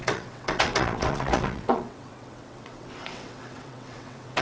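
Sharp, irregular metallic clicks and knocks of a spanner working at a tight bolt on a motorcycle engine's oil filter housing, clustered in the first two seconds with one more near the end. A faint steady hum runs underneath.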